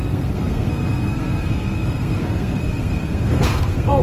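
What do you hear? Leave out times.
Cabin noise of a Boeing 767-300ER's Pratt & Whitney PW4060 engines through landing.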